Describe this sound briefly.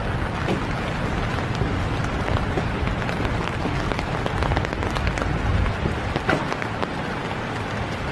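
Steady rain falling, a continuous hiss with scattered sharp taps of single drops.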